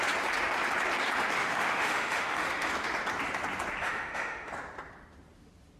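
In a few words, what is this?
audience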